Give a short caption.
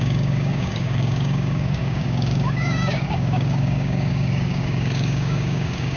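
Vehicle engines running steadily under crowd chatter.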